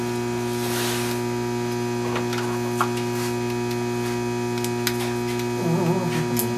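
Steady electrical mains hum, a low buzz with a ladder of overtones, with a few faint clicks over it.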